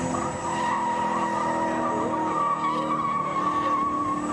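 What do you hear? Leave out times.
A 2010 Shelby GT500's supercharged V8 revving as the car drifts, its tires squealing.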